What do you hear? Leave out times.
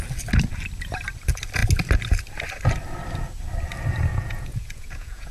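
Scuba diver breathing through a regulator underwater: hissing inhalations through the demand valve alternate with low, rumbling bursts of exhaled bubbles, with a few sharp clunks from hands handling a sunken metal cash register.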